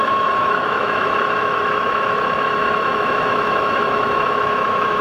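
Metal lathe's drive running steadily, a constant gear whine over mechanical noise with no change in speed.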